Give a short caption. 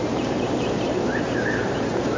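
Forest ambience: small birds calling in short chirps over a steady background hiss.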